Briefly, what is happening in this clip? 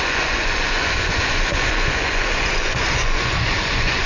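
Ocean surf washing against the rocks below, a steady rush of noise, with scattered low bumps of wind on the microphone.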